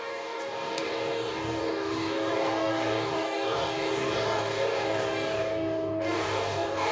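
Horn of an approaching Trinity Railway Express commuter train sounding one long, multi-note chord, growing louder about one and a half seconds in and cutting off near the end.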